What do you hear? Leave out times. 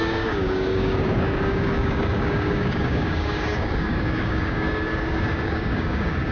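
Yamaha MT-25's 250 cc parallel-twin engine pulling at full throttle at high speed.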